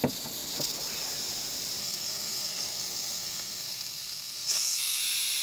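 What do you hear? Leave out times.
Afghan kazan (pressure cauldron) letting off steam through its pressure-release valve.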